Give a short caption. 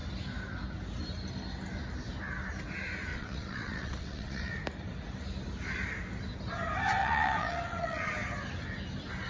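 Morning bird calls over a low steady hum.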